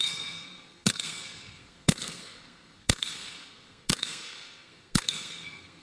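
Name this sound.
air pistol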